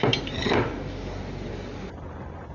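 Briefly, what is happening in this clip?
Plates and cutlery clinking at a dinner table.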